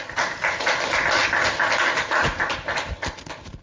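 Audience applauding: many hands clapping at once in a dense patter, thinning toward the end.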